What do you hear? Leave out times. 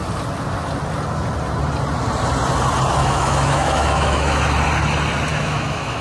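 Cars passing on a road one after another, each a rising and falling rush of tyre and engine noise: four pass-bys.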